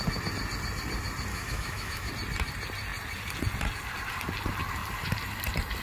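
A faint steady hiss with a few sharp clicks or pops, two louder ones near the middle and a cluster of smaller ones near the end.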